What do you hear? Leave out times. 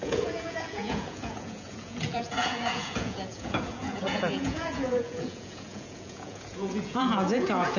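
People talking over a light sizzle of oil in a hot frying pan on a gas burner.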